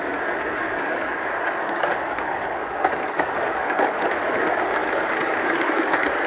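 Piko V60 G-scale model diesel locomotive and its freight wagons running along the garden track: a steady rolling rumble with scattered faint clicks, growing slightly louder as it passes.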